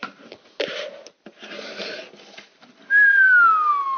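A person whistling one long falling note, a mouth-made incoming-shell effect, starting about three seconds in and sliding steadily down in pitch. Soft hissing noises come before it.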